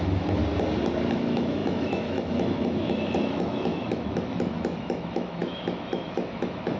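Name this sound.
file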